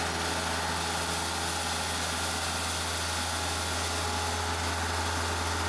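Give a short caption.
Skid steer loader's engine running steadily while its angle broom attachment spins, sweeping snow.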